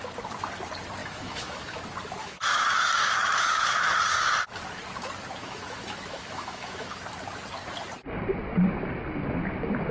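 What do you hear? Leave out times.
Shallow creek water trickling and splashing over rocks.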